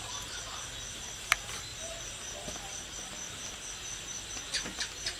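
Steady high insect chirping, evenly pulsed at about four a second, with one sharp click about a second in and a run of small clicks near the end.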